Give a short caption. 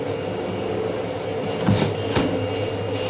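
3D-printer enclosure door being unlatched and swung open: a few clicks and knocks.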